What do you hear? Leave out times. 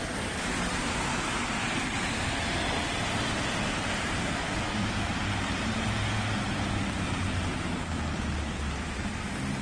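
Road traffic on a wet road: tyres hiss on the wet surface as cars pass.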